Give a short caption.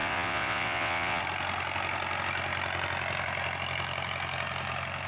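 Ford 6640 diesel tractor engine running under load through its upright exhaust stack while the tractor pushes dirt with a front blade.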